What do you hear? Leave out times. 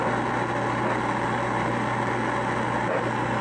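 Handheld gas torch burning steadily with a rushing hiss and a low hum under it, while glass rods are heated in its flame; a few light clicks come now and then.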